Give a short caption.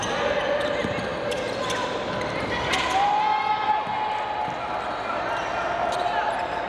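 Live game sound of indoor basketball: a ball bouncing on a hardwood court, with players and people courtside calling out, echoing in a large hall.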